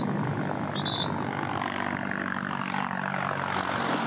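Tractor engine passing close by, its note sliding down in pitch as it goes past, over heavy wind rush on the microphone from a fast downhill bicycle ride. Two short high-pitched tones sound near the start.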